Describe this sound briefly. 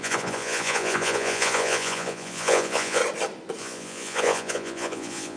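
A spoon scraping and tapping against a frying pan in irregular strokes as flour is stirred into warm sausage grease to make a paste for gravy.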